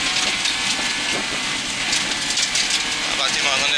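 Rally car driving on a gravel stage, heard from inside the cabin as a quiet, steady wash of engine, tyre and gravel noise.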